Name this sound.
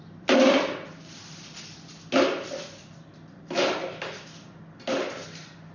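knocking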